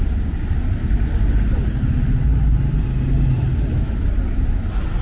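Street traffic in heavy rain: a motor vehicle's engine runs close by, rising into a low hum about two seconds in, over a steady rushing hiss.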